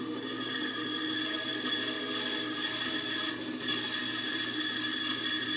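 Bandsaw blade cutting through a small wooden block to clear the waste for a lap joint: a steady high whine from the cut over the saw's running hum.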